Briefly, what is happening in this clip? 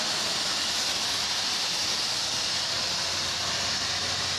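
Steam locomotive 60163 Tornado sounding its whistle.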